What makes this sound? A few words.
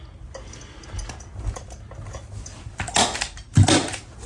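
stapler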